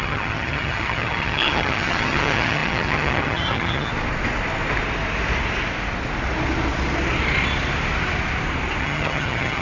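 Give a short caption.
Bus engine running with road traffic noise, a steady low rumble under a wash of noise, with faint voices behind it.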